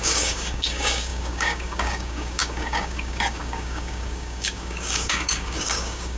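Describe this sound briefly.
Eating sounds: scattered sharp clicks of chopsticks against dishes, with soft chewing and short slurps of glass noodles from bulgogi hotpot.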